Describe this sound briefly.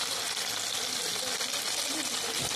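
Chicken gizzards and livers in a thick masala sizzling in oil in a kadai: a steady crackle with many small pops.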